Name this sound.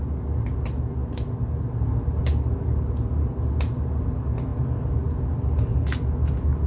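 background hum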